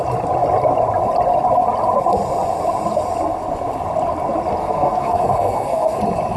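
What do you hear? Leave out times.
Underwater ambience at a scuba dive: a steady, muffled wash of water noise with the gurgle of divers' exhaled regulator bubbles. A few sharp clicks come late on.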